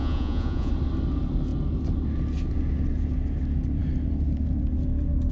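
Steady low rumbling hum of a sci-fi spaceship interior ambience, even throughout, with a few faint clicks.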